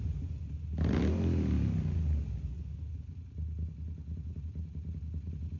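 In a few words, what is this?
motorcycle exhaust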